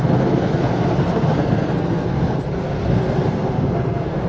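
Heavy wind-driven rain on a moving Toyota Fortuner 2.8, heard inside the cabin: a steady, dense rush of rain on the body and windscreen over tyre and engine noise on the wet road.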